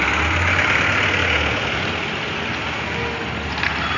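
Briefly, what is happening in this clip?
Road traffic passing close by: the engines of SUVs and a three-wheeler tempo go past over a steady street din.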